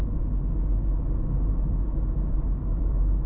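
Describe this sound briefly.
A car driving at steady speed on a paved road: a continuous low rumble of tyre and engine noise.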